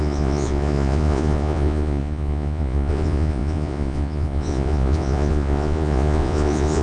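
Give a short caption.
Steady low rumble of road, engine and wind noise inside a motorhome's cabin while driving, buffeted by a strong bora wind.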